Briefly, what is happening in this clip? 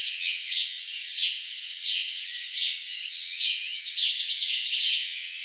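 A dense chorus of small birds chirping and twittering rapidly, all high-pitched.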